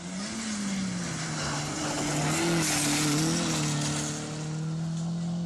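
Rally car engine running hard on a gravel stage, its pitch rising then falling. As the car slides past, gravel and dust spray hiss from the tyres about midway.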